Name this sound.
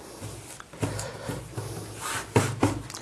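cloth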